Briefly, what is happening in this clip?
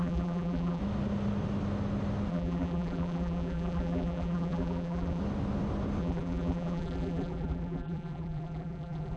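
Sea-Doo RXP-X's supercharged Rotax three-cylinder engine on a wide-open-throttle speed run.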